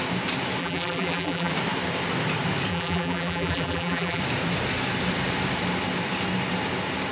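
Steady roar of a gas wok burner running at full flame, with a single sharp knock near the end.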